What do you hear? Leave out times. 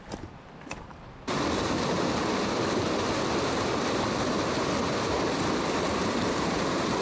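Fast-flowing mountain stream rushing over rocks and logs, running high and fast.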